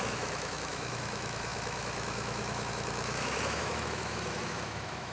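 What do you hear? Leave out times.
Turbocharged John Deere 4230 tractor's 404-cubic-inch six-cylinder diesel running steadily at idle.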